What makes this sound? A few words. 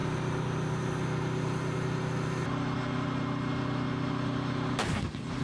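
howitzer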